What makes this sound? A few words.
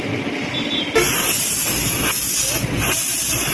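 compressed air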